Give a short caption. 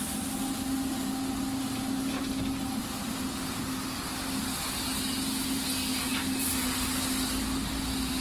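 Heavy diesel earthmoving machinery running steadily: a Doosan DX300LCA crawler excavator close by and a Caterpillar 140K motor grader working. The combined engine drone is loud and constant, with a steady low hum over a deeper rumble.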